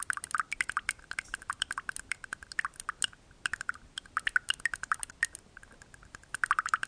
In an underground iron mine, a small stream makes strange noises inside the gravels.
Privas, France, April 2016